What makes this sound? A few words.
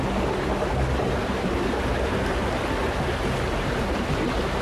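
stream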